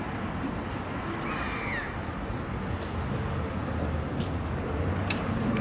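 Western jackdaw giving a short harsh call about one and a half seconds in, its pitch falling, with another call starting at the very end, over a steady low background rumble.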